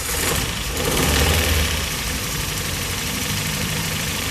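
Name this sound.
car engine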